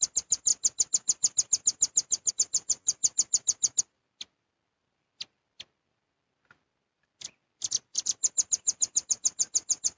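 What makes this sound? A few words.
nuthatch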